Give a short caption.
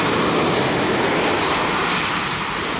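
Boeing 737 airliner's twin jet engines at takeoff power on the takeoff roll.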